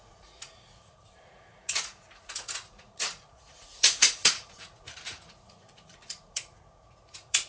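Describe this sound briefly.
Irregular sharp clicks and knocks of hard plastic and metal parts as a new Manfrotto tripod is unpacked and handled.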